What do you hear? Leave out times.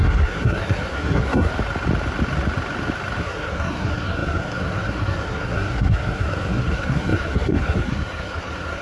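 Vehicles running on a road, mixed with uneven gusts of wind buffeting the microphone. A faint steady high whine runs underneath.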